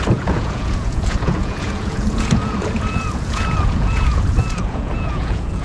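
Dragon boat paddles pulling through the water in time, about one stroke a second, over wind rumbling on the microphone. Through the middle comes a run of short high squeaks, about two a second.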